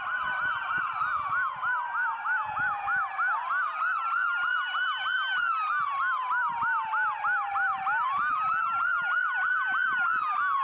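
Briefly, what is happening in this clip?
Several police car sirens sounding at once from an approaching line of patrol cars. Slow rising-and-falling wails overlap a fast yelp, and more sirens join as the cars draw near.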